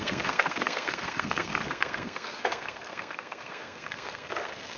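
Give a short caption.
Mountain bike riding fast down a dirt trail: tyres crackling over dry leaves and loose soil, with frequent sharp knocks and rattles from the bike over bumps.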